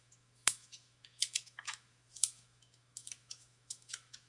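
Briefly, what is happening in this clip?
Scattered small clicks, taps and rustles of cardstock and paper being handled as foam adhesive dimensionals are peeled from their sheet and a sentiment strip is pressed onto a card.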